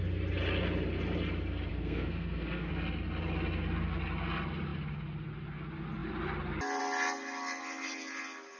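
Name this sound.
engine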